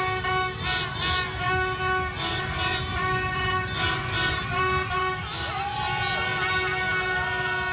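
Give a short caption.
A dense mass of motorbike horns and handheld plastic trumpets honking together over the rumble of many idling motorbike engines.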